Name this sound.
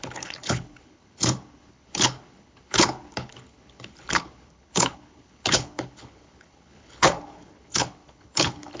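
slime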